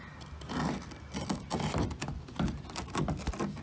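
A steel rod prodding and scraping along the rusted roof-skin seam of a Chrysler VG Valiant, making a run of irregular clicks, scrapes and creaks as the roof skin flexes. The roof skin has rusted through and come apart from the body along the back. The loudest knock comes about two seconds in.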